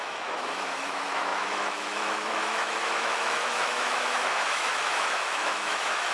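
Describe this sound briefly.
Dirt bike engine accelerating and shifting through the gears, its pitch rising, dropping and rising again several times, under heavy wind and tyre noise.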